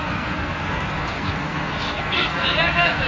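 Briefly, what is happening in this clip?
Children's voices calling and shouting across a football pitch during play, high-pitched and too far off to make out words, over a steady low hum.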